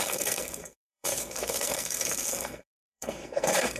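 Plastic shrink-wrap crinkling and tearing as it is pulled off a cardboard trading-card box, in three bursts with short pauses between them.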